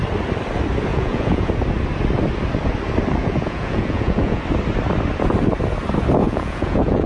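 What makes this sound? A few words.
wind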